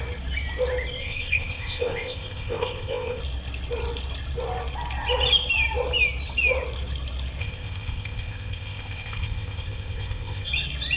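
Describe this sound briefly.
Birds chirping outdoors.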